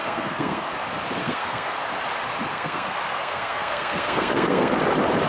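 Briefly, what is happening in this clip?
PKP EP07 electric locomotive hauling a single wagon, approaching and passing on the track with wheels running on the rails.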